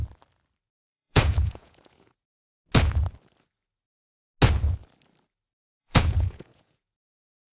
Sound effects > Animals
custom lizard insomiac inspired footstep 06252025
custom sound of insomiac inspired lizard footstep sound.
animal, animalistic, bass, beast, creature, demon, designed, dinosaur, dragon, evil, fantasy, foot, footstep, giant, gigantic, heavy, huge, insomiac, lizard, medieval, monster, monsterous, mutant, prehistoric, spiderman, step, stomp, thump, walk